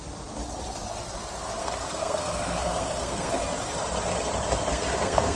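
HO-scale Bachmann F7 model diesel locomotive running on the track, its motor and gears whirring steadily and growing louder as it comes closer. A little clicky noise remains in the drive, which the owner puts down to a twisted gear.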